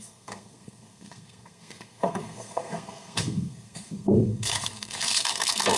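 Desk handling noises: scattered light clicks and taps, then a thump about four and a half seconds in followed by a second and a half of rustling.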